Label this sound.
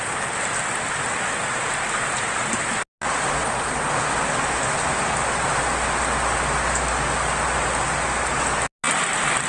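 rain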